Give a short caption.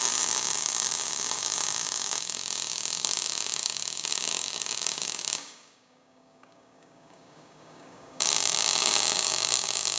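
Welding arc crackling and hissing steadily while a pole is welded onto a steel trailer hitch.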